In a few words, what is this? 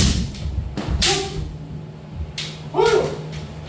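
bamboo sword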